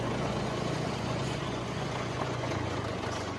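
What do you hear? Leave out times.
Small motorbike engine running steadily while riding, with wind and road noise; the engine level rises and falls a little with the throttle.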